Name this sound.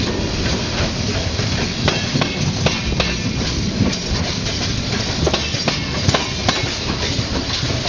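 freight train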